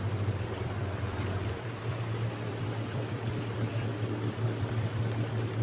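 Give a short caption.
A four-wheel drive's engine droning steadily under load as the vehicle pushes through water up to its windows, with water surging and rushing around the body.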